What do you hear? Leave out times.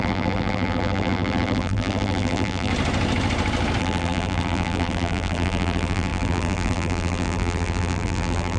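Small single-cylinder diesel engine running steadily, driving a paddy thresher as bundles of rice stalks are fed into its drum.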